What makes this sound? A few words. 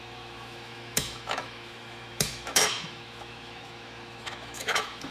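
3D printer bed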